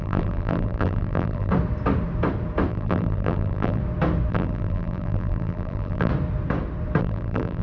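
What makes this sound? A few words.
knocking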